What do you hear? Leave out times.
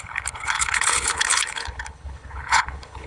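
Kitten crunching dry kibble from a plastic bowl.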